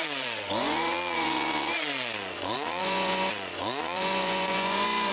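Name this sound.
chainsaw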